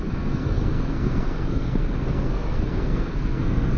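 Triumph Street Twin 900 cruising at highway speed, heard from the rider's seat: a steady, even rush of wind with engine and road noise underneath.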